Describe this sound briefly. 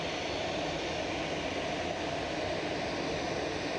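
Steady, loud jet noise from an Airbus A320 on the ramp during pushback, with a low steady hum from the pushback tug's engine underneath.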